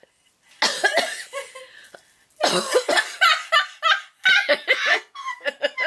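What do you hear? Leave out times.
A woman laughing helplessly in three long bursts, the last the longest, with coughing in the laughter.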